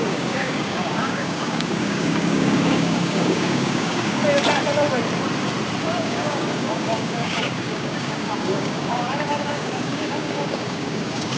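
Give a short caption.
Steady outdoor background noise with faint, distant voices of people talking and the hum of far-off traffic, plus a few light clicks later on.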